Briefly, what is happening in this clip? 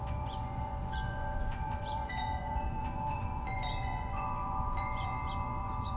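Wind chime ringing, its notes struck many times at irregular moments and ringing on over one another.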